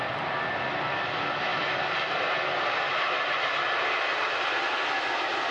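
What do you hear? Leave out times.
Four-engine Boeing 747 jet airliner rolling along the runway, its jet engines running loud and steady.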